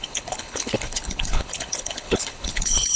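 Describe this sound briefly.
A dog chewing and licking raw meat: irregular wet clicks and smacks of teeth and tongue.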